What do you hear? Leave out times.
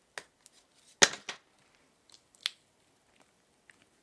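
Glued mold-box walls snapping loose in a few sharp cracks.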